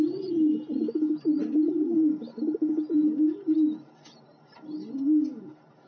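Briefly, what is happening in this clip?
Domestic pigeons cooing.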